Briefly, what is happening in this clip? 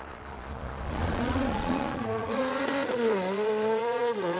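Streetbike engine held at high revs during a burnout, the rear tyre spinning and squealing on the asphalt. The revving comes in bursts that start and cut off abruptly.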